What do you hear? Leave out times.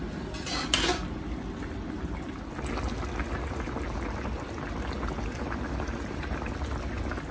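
Chicken pochero stew simmering and bubbling in a stainless steel pan, a steady crackling bubble.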